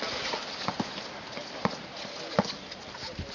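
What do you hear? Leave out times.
Sounds of a streetball game: a basketball bouncing at irregular intervals on the court and players' shoes, with players and onlookers talking and calling out throughout.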